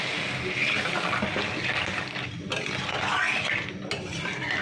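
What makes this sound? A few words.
sizzling pan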